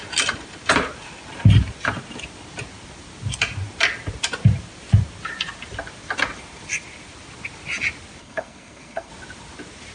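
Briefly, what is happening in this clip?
Irregular soft clicks and knocks of hard plastic parts being handled: a dishwasher's heater and circulation pump assembly being worked loose by hand and lifted out.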